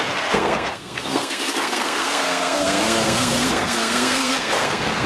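KTM 250 SX-F four-stroke motocross bike engine revving hard under throttle, its pitch wavering up and down, briefly dropping off about half a second in. Heavy wind rush on the helmet camera's microphone.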